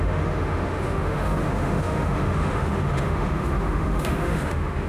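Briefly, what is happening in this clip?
A car driving steadily along a road: an even low rumble of engine and tyres, with faint tones that drift slowly in pitch.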